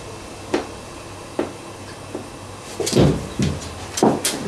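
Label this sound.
cat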